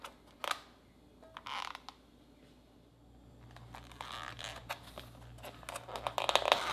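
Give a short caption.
Slime handled in a plastic tub.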